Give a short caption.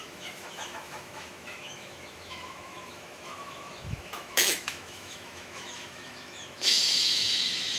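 Young serama bantam chickens peeping: scattered faint chirps.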